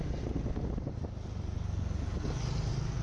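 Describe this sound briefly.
Engine of a moving road vehicle running steadily with a low drone, with road and wind noise, heard from on board.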